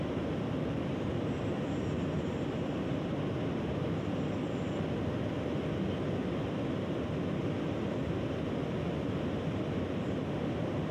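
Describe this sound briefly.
Fast mountain river rushing over rocks.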